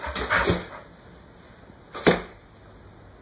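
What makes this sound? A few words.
dog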